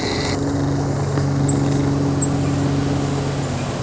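A steady low hum of several pitches, its source not shown, with two faint, brief high chirps from small birds in the middle.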